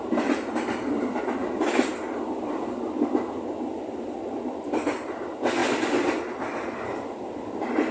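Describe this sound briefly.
JR 205 series electric commuter train running, heard from the driver's cab: a steady rumble of wheels on rail, broken by irregular sharp clicks and knocks from rail joints and points.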